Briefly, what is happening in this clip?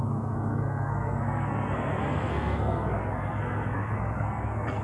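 Steady low vehicle engine hum with road traffic noise, heard from inside a car.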